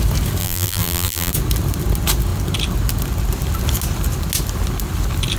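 Small fire of dry stalks and twigs crackling, with a few scattered sharp snaps, the loudest pair about a second in, over a low steady rumble.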